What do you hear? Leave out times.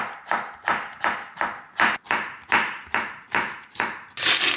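Chef's knife julienning vegetables, carrot among them, on a wooden cutting board.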